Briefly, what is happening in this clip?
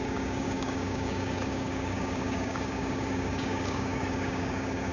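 A steady motor hum like an idling engine, holding one pitch.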